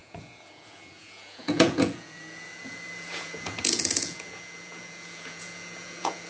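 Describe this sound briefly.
Tools being handled and set down on a repair bench.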